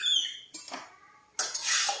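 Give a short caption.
Corn kernels being stirred and scraped around a metal wok with chopsticks and a metal spoon, clattering and clinking.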